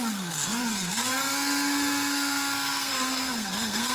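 Countertop electric blender running on a thick mix of raw cauliflower chunks, banana, milk and egg: a loud, steady motor whine that sags in pitch and recovers twice in the first second and again about three and a half seconds in.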